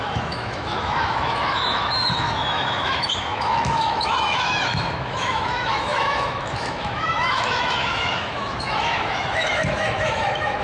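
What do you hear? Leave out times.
Volleyball being played in a large, echoing hall: players calling and spectators talking, with a few sharp slaps of the ball on hands and floor.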